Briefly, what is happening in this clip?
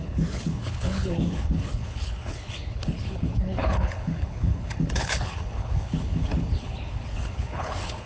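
A woman talking quietly now and then.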